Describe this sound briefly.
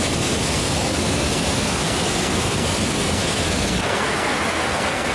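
Waterfall and cascade with falling water rushing and splashing into a plunge pool: a loud, steady rush. The loudness and tone change abruptly a few times.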